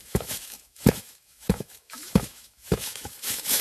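Steel shovel blade chopped repeatedly into leaf-littered forest soil while digging out a shrub's roots: five sharp strikes about every two-thirds of a second, followed by a rustle of dry leaves near the end.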